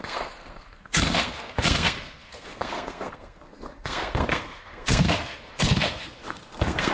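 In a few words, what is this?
rifle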